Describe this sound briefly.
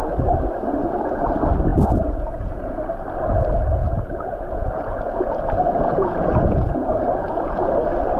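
Muffled underwater noise heard through a camera's waterproof housing: water sloshing and gurgling with irregular low rumbles and surges.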